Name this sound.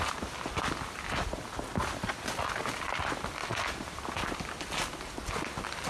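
footsteps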